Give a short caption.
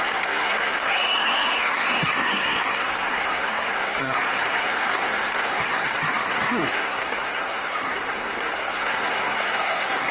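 Large audience applauding steadily, slowly dying down.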